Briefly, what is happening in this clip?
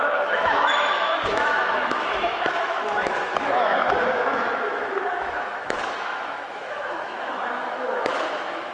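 Badminton doubles rally on a wooden sports-hall floor: sharp racket hits on the shuttlecock and thuds of footsteps, scattered irregularly, over continuous chatter of voices in the hall.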